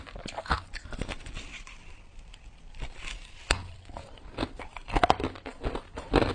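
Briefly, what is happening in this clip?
Hard ice being bitten and chewed close to a clip-on microphone: a rapid, continuous run of sharp crunches and cracks.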